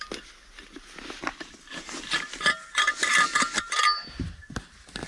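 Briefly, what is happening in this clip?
Clinking and knocking of small hard objects being handled.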